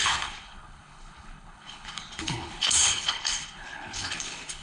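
Scattered metal clicks and scrapes from a Yamaha Raptor 350's cylinder head being rocked loose off the cylinder, with one sharp metallic clank about three seconds in that rings briefly.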